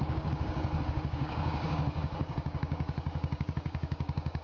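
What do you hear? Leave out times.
Royal Enfield single-cylinder motorcycle engine running under way with a rapid, even exhaust beat, heard from the saddle.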